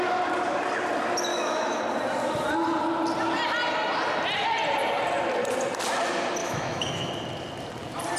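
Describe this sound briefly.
Futsal play echoing in a sports hall: the ball being kicked and bouncing on the wooden court amid players' and spectators' shouts.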